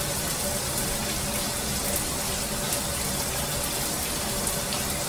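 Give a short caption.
Shower water running steadily, the spray hissing down into the tub and drain.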